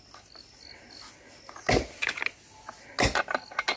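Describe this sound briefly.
Irregular sharp metallic clicks and taps of a plug wrench at the chainsaw's spark plug, as the plug is worked out and handled.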